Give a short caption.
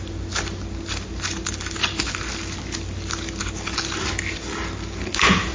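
Hands squeezing and stretching a large mass of glossy slime mixed with clay in a glass bowl.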